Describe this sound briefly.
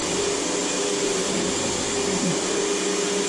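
Riccar 100 upright vacuum cleaner running steadily with a high whine as it is pushed back and forth over hardwood floor and a rug.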